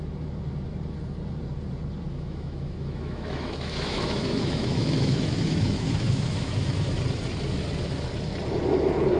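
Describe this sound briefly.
Automatic tunnel car wash heard from inside the car: a steady low hum.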